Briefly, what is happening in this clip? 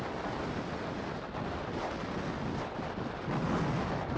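Wind buffeting the microphone.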